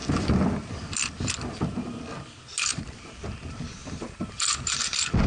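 Scattered clicks, taps and light scrapes of small objects and a plastic pot being handled on a trampoline mat close to the microphone, with a dull thump on the mat about five seconds in.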